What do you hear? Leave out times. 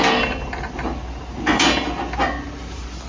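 Metal clicks and knocks as the hook with its integrated bobbin case is worked out of its retainer under a heavy-duty pattern sewing machine and handled.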